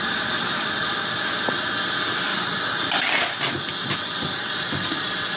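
Steady hiss of a glassworking bench torch flame while a glass marble is melted and rounded in it. A little past halfway there is one short, loud clatter of metal or glass.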